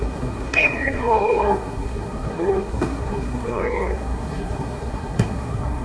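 A domestic cat's chirping calls as it watches a bird outside: three calls that fall in pitch, a long one about a second in, a short one, and another around four seconds in. A single sharp click follows near the end.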